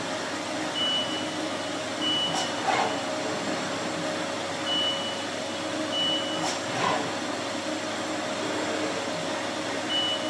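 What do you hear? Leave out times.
Haas VF-4SS CNC mill running a touch-probe cycle, with a steady machine hum.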